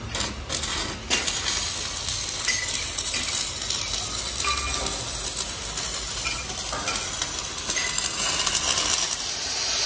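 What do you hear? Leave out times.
Arc welding on an excavator bucket's steel, a steady crackle.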